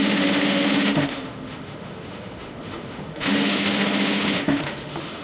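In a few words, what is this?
sewing machine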